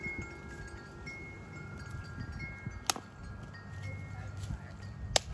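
Wind chimes ringing, with several clear notes of different pitch sounding and fading in turn. Two sharp clicks come about two seconds apart, the second one near the end.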